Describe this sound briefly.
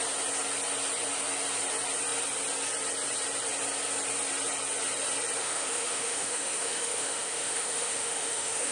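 Handheld hair dryer blowing steadily: an even rush of air over a constant motor hum, with no change in speed or setting.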